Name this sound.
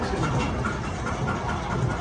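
golf club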